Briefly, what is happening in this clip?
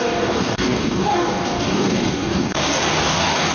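Metro-North commuter trains sounding their horns.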